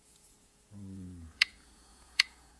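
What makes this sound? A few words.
screen taps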